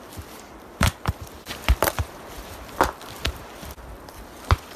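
Rocks being set down one after another on soft forest ground, about five sharp knocks spread over a few seconds.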